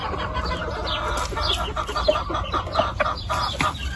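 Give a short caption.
Gamefowl roosters crowing and chickens clucking, many calls overlapping.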